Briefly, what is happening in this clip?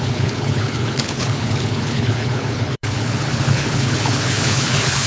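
Pilaf base of meat, onion and carrot frying in a large kazan: a steady sizzling hiss over a low rumble from the fire beneath.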